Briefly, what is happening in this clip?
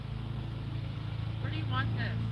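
An idling engine gives a low, even hum that holds steady throughout.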